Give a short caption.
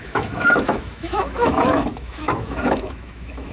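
Wooden bench swing on metal chains creaking and clinking as it sways back and forth, in short irregular bursts, with faint voices in the background.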